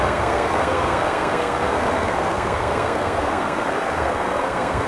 while walking in the woods i noticed these distant clanks breaking through strong wind and leaf rattle. couldn't figure out what it was, a few minute search was not successful. i was walking around it but couldn't quite pinpoint it. a sound secret of the coastal forest.